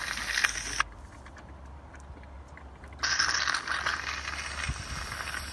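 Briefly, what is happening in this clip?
Scraping and rattling with many small clicks from a gloved hand working a sludge-covered plastic engine cap. It comes in two spells.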